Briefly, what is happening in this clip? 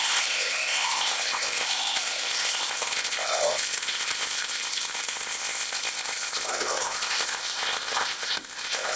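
A cutlet sizzling and crackling steadily in hot fat in a frying pan.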